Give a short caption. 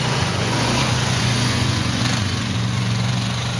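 Quad bike (ATV) engines working under load through deep mud. The engine note rises and falls again and again as the throttle is opened and eased off.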